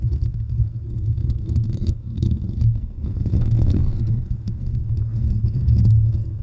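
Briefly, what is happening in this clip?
Fingertips and nails scratching and rubbing directly on the metal mesh grille of a Blue Yeti condenser microphone, heard as a dense, close low rumble with small scrapes and clicks.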